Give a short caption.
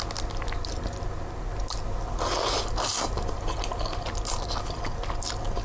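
Close-up mouth sounds of eating spicy Mie Sedaap Cup instant noodles.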